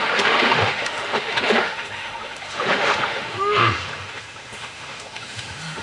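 Crocodiles thrashing in thick mud and water, with repeated splashing and sloshing surges. A short animal call sounds about three and a half seconds in.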